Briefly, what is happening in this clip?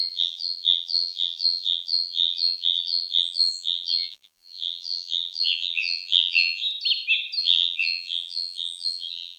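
Birdsong.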